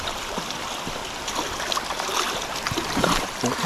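Shallow creek water splashing and sloshing around wading legs in irregular splashes, over the steady rush of the stream.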